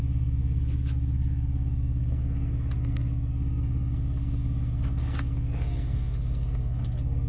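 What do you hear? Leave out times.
A diesel engine idling steadily, a low, even hum with no change in speed.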